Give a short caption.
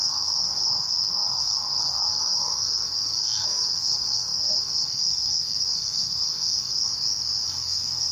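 Crickets trilling in a steady, high-pitched continuous chorus.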